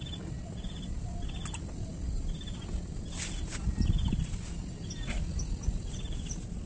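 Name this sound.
animal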